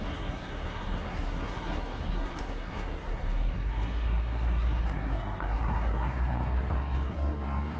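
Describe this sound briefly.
City road traffic, cars passing on the street beside the pavement, with a steady low rumble and a few short clicks.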